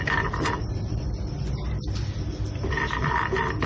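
Walnut halves being stirred with a metal spoon in a dry nonstick pan: quiet, repeated scraping and rattling strokes, clearer near the end, over a steady low hum.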